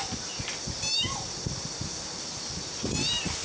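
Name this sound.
jacana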